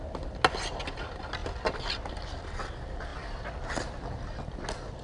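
Game play in a large hall: a few sharp, separate knocks from the play, with a steady murmur of background noise underneath.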